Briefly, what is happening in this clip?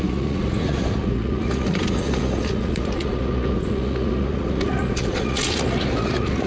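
Inside a Toyota truck's cab, engine and road noise run steadily.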